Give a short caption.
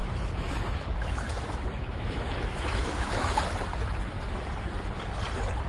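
Steady water noise from a small boat moving over calm water: water swishing along the hull under a low rumble.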